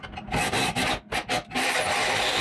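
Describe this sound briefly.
Cordless drill boring holes up through the steel of a car's rear torque box, running in many short stop-start bursts of grinding as the bit cuts and is eased off.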